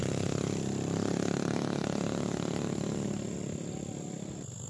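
Electric motor and propeller of a homemade high-speed RC flying-wing plane, droning steadily as it flies over, easing off slightly near the end.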